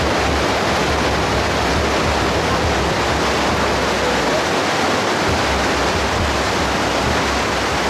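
Steady, loud rush of the cave's underground river flowing out past the walkway at the cave mouth.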